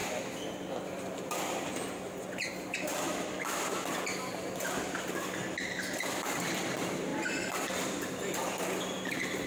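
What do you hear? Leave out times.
Badminton rackets striking the shuttlecock in a rally.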